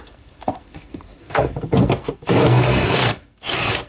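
Red cordless power driver with a socket running in three short bursts, the middle one the longest and loudest, spinning out a 10 mm bolt.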